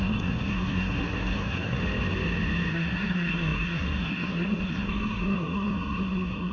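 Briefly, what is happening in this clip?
A 1999–2004 Ford Mustang race car's engine heard from the cockpit under racing load.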